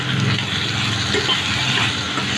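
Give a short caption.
Sweet corn kernels sizzling in hot oil with fried onions and whole spices in a pan, a dense steady hiss with a few light clicks.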